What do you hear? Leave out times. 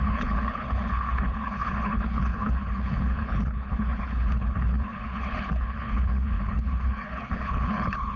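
Small electric drive motors of a PVC-framed competition robot running with a steady whine over a low rumble, with scattered knocks from the frame as it drives, heard from a camera mounted on the robot.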